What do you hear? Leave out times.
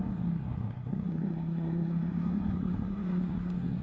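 2007 Kymco 250cc scooter's single-cylinder four-stroke engine running under way.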